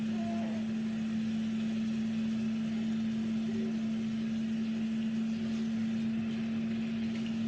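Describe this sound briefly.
Kitchen tap running into a stainless steel sink while a toddler's hands are washed under the stream. Underneath is a loud, steady machine hum.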